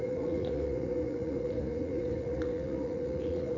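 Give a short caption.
A steady hum on one note.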